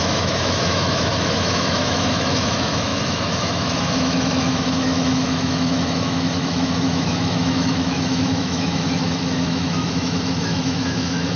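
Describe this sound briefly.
Yanmar rice combine harvester's diesel engine and its cutting and threshing machinery running steadily.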